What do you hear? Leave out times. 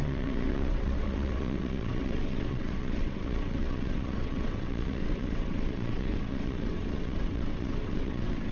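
John Deere 2755 tractor's diesel engine running steadily, heard from inside the cab as the tractor is driven, its pitch shifting a little.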